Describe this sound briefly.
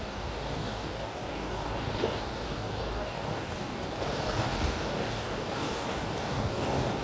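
Choppy sea and surf washing steadily, with wind buffeting the microphone and the wash and engine noise of powerboats running through the inlet, swelling a little as boats pass.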